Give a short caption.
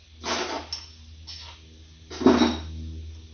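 Hand tools knocking and clanking on a partly stripped engine as its head bolts are worked loose.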